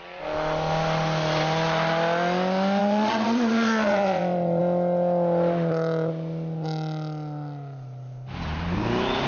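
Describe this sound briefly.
Subaru rally cars being driven hard on a snowy track. The engines rev up and down constantly as the throttle is worked through slides and gear changes.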